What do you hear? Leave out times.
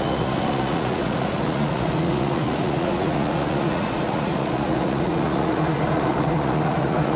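Airbus A320-214's CFM56 turbofan engines running at taxi power as the airliner taxis: a steady rumble with faint whining tones that drift slightly in pitch.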